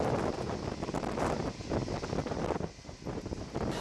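Loud, gusty wind buffeting a handheld camera's microphone on the open deck of a ferry at sea.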